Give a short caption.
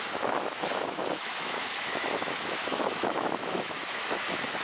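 Wind buffeting the microphone over the steady rush and splash of water along the hull of a small sailboat making way through choppy water. A faint high whistle comes and goes.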